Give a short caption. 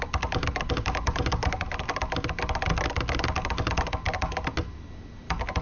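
Rapid, irregular clicking of typing on a computer keyboard.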